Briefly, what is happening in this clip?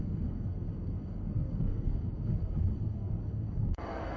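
Low rumble of a moving vehicle heard from inside the cabin.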